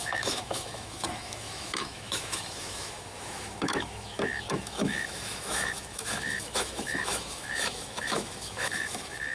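Hand screwdriver driving stainless screws into a navigation-light base on an aluminum boat rail: scattered sharp clicks and scrapes of metal on metal. A short high chirp repeats over and over behind it.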